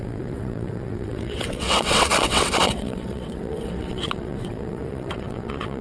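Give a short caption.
Rubbing and scraping right on the GoPro Hero 2's lens housing as the lens is wiped clean.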